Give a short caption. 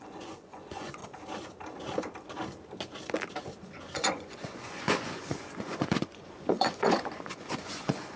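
Metal clinks, clicks and scrapes of a steel hitch pin being handled in a rusty trailer drawbar hitch.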